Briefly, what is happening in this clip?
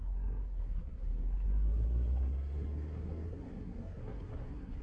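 Road traffic.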